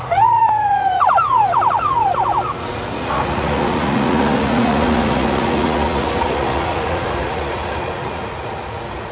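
Loram switch grinder train giving two short toots, then a loud warning that slides down in pitch and breaks into quick repeated downward sweeps as it approaches. From about two and a half seconds in, its engines and wheels make a steady heavy rumble as it passes close by, easing off slowly near the end.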